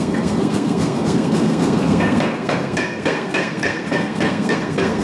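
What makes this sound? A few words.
forging hammer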